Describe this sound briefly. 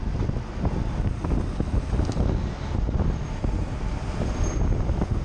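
Wind buffeting the microphone of a handlebar-mounted camera on a mountain bike riding fast on asphalt, over a steady road rumble with many small rattling clicks.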